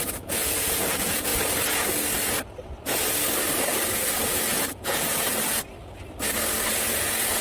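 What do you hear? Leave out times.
Pressure washer spraying water.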